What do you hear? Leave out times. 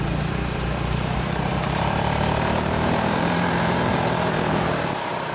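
Motorcycle engine running as it rides slowly along a rough lane.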